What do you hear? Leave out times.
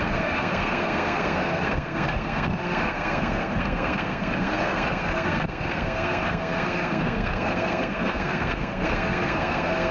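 Trophy truck running at high speed over desert dirt, heard from beneath the rear axle: a loud, steady rush of engine and driveline noise mixed with wind and dirt spraying off the tyres.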